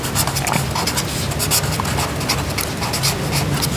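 Pen writing on notebook paper: a faint, continuous scratching as a couple of words are written out by hand.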